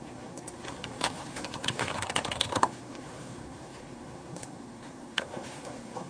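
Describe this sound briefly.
Keystrokes on a computer keyboard.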